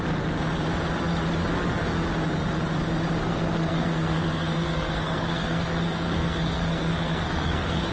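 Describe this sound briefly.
Flying3D X8 quadcopter's motors and propellers buzzing steadily in flight, heard close up through the onboard camera's microphone. The pitch wavers slightly as the throttle changes.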